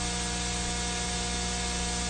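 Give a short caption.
Steady electrical mains hum with a faint hiss, the noise floor of an old videotape's audio track on a blank stretch between programme segments, with a few faint ticks.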